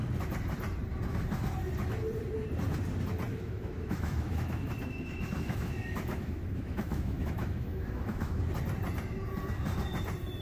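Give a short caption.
Intermodal freight train's double-stack and trailer cars rolling past at close range: a steady rumble with continuous clatter of steel wheels on the rails, and a few brief high wheel squeals.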